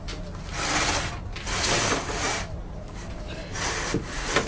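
Rubbing and scraping handling noise: about four swishes of roughly a second each.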